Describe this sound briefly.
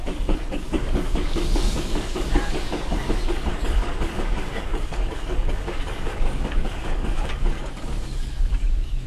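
J.I. Case steam traction engine running as it drives away.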